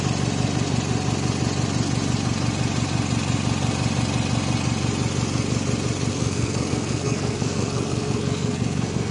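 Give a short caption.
Ford YT 12.5 garden tractor's engine idling steadily.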